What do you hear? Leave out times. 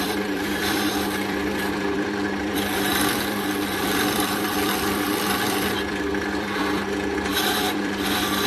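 Wood lathe running with an oak handle blank spinning, a turning tool cutting into it at the headstock end: steady motor hum under a continuous scraping hiss of the cut.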